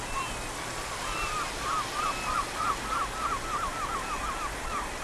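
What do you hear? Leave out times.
Steady rush of sea water.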